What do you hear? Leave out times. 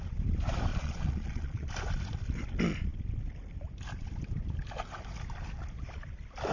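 Shallow river water splashing and sloshing as a mesh bag full of fish is dipped and dragged through it around a wader's legs, a few separate splashes over a steady low rumble of wind on the microphone.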